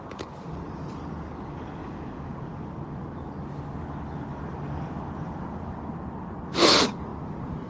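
Steady outdoor background noise while walking, with a few faint clicks near the start, then a sudden loud rush of noise lasting under half a second about six and a half seconds in.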